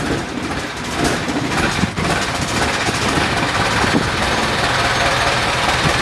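Long-tail boat's engine running steadily while the boat is under way, heard from on board.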